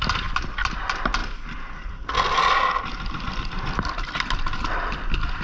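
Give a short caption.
Paintball markers firing in quick runs of sharp pops.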